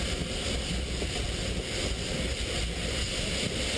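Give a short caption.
Steam locomotive SZ 33 037, a 2-10-0, running on the line, heard up close from its side: a loud, steady rush of running gear and wheel noise, with steam hissing out low beside the wheels and wind on the microphone.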